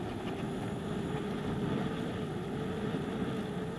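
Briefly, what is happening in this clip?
Road and wind noise from a bicycle rolling along a paved road, picked up by a camera mounted on the bike.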